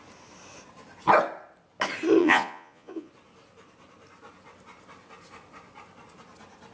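Dog panting, with two loud short sounds about one and two seconds in.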